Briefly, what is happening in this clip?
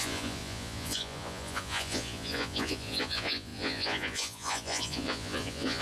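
Close-miked eating sounds: curry pad thai noodles chewed with wet mouth noises and scattered short clicks.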